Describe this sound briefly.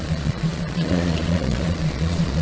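Diesel locomotive engine running with a steady low throb as it slowly pushes a caboose along the track.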